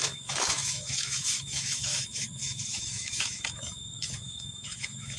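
Footsteps and movement in dry leaf litter: scattered rustles and crackles, with one sharp crack under a second in.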